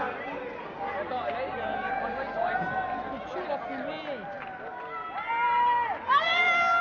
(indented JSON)
{
  "title": "Mont-Saint-Guibert, Belgique - Soapbox race",
  "date": "2015-09-13 15:00:00",
  "description": "A soapbox race in Mont-St-Guibert. A very strange gravity racer is driving. There's green smoke everywhere behind him.",
  "latitude": "50.64",
  "longitude": "4.61",
  "altitude": "89",
  "timezone": "Europe/Brussels"
}